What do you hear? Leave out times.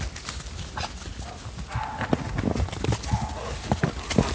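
Irregular crunching footsteps and rustling in fresh snow.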